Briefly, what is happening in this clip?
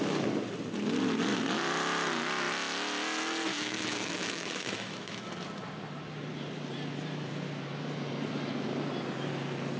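NASCAR stock car V8 engines idling with a low, uneven rumble, the throttle blipped again and again so the pitch swoops up and falls back several times.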